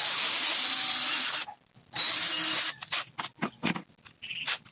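Cordless drill driving screws into palochina pine, faint: a steady run of about two seconds, a brief pause, then a shorter run. Scattered light clicks and knocks follow.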